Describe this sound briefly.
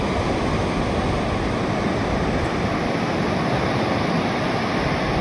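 Sea surf washing onto a sandy beach.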